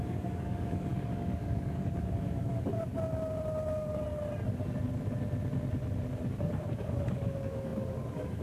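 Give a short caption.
MCW Metrobus's Cummins diesel engine and driveline running under way, heard on board.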